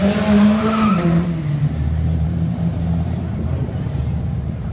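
Car engines running at low speed as parade cars pass one after another: a steady low rumble, with one engine's note rising and then dropping about a second in. Voices in the background.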